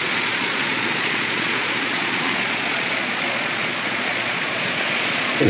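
Small waterfall spilling over boulders into a rocky pool: a steady rush of falling and splashing water. A steady pitched sound comes in and grows louder near the end.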